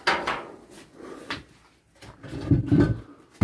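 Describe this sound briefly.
A series of knocks, bumps and short scrapes in a small bare room, about six of them.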